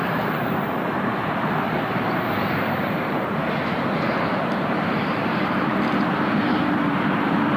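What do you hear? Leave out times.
Steady distant vehicle rumble.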